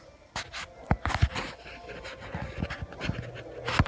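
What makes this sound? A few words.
dog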